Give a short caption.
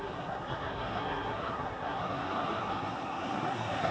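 Wind buffeting the microphone over the noise of cars driving past on the road.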